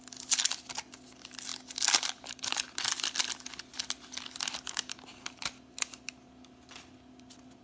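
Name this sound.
card pack wrapper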